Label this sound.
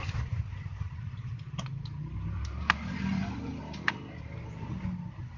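phone casing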